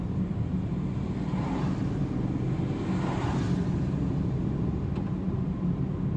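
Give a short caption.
A petrol car's engine and its tyres on a wet road, heard from inside the cabin: a steady low drone while driving slowly through town.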